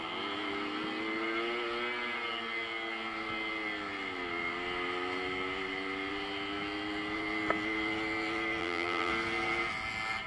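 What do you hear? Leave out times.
Babetta moped's 50 cc two-stroke engine running under way, its pitch rising and falling several times as the throttle is opened and eased off, with a steady high whine running throughout.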